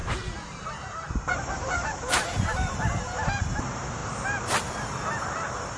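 A flock of birds calling, many short overlapping calls at once, thickest from about a second in until near the end. Three short, sharp sounds stand out above them.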